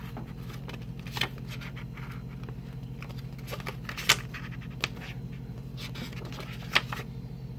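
Paper booklet being handled and its pages turned: scattered rustles with a few sharp clicks and snaps, over a steady low hum.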